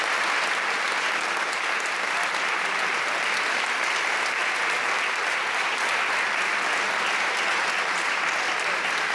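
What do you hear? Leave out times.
Audience applauding steadily, a dense, even clapping that holds its level throughout.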